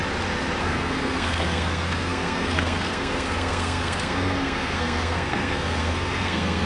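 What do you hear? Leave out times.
Volvo A30C articulated hauler's diesel engine running steadily.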